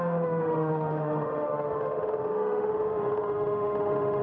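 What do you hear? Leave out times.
Inline-four engine of a 2006 Honda CBR600RR running steadily under the rider's throttle.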